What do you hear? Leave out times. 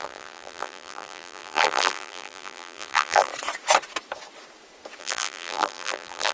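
Scattered clicks, knocks and rattles of hand work on a glue-up: plywood parts being handled and set down, and a one-handed bar clamp being squeezed tight.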